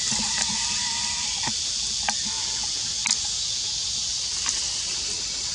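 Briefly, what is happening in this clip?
Steady, high-pitched chorus of forest insects, with a few sharp clicks or snaps.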